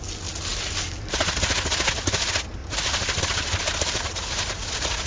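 Hand in a plastic glove kneading a ground beef and tofu mixture in a stainless steel bowl: crinkling glove and squishing filling. It starts about a second in, with a brief pause a second later.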